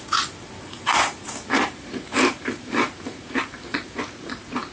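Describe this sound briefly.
A person biting into a dry meringue and chewing it: crisp crunches.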